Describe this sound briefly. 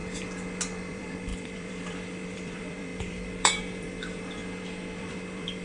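A few light, sharp clinks of kitchen bowls knocking together.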